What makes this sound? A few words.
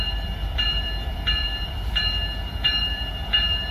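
locomotive bell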